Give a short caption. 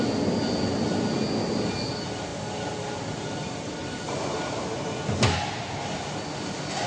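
Pallet-rack upright roll forming machine running: a steady mechanical hum of the forming rollers with a high, steady whine over it, broken by three sharp metallic bangs.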